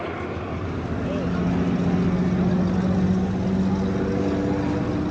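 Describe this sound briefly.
A vintage biplane's piston engine and propeller droning overhead during aerobatics, the pitch wavering as it manoeuvres.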